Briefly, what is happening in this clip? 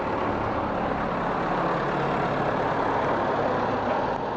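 Road traffic.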